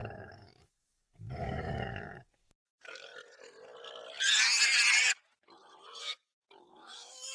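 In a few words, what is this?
wild boar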